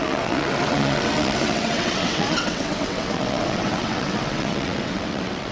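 Street traffic: a motor vehicle's engine running close by over a steady wash of road noise.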